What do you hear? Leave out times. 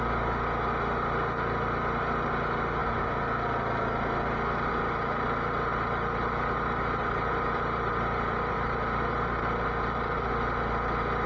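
Cub Cadet lawn tractor's engine running steadily at an even speed.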